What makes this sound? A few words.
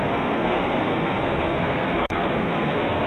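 ambient noise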